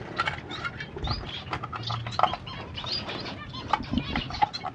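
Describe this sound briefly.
Caged finches calling in short, scattered chirps.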